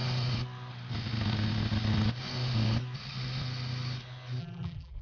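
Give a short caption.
Benchtop milling machine cutting a set-screw slot into a case-hardened steel shaft: the motor hums steadily while the cutting noise rises and falls as the cut is fed.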